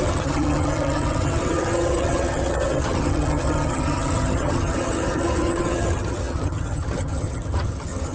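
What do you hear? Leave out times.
Historic rally car's engine heard from inside the cabin.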